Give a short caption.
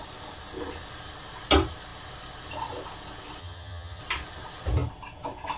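Kitchen tap running into a sink as sprouted lentils are rinsed, with several knocks of a dish or strainer against the sink.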